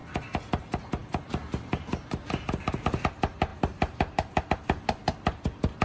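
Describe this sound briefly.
Chinese cleaver rapidly mincing garlic on a plastic cutting board.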